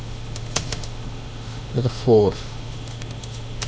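A few separate computer keyboard key presses, sharp single clicks spaced out irregularly, as a number is typed into a field.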